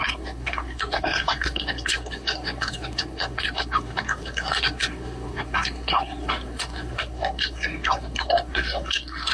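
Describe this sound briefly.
Close-miked mouth sounds of someone eating rice and mutton curry: a fast, irregular run of wet clicks and lip smacks from chewing.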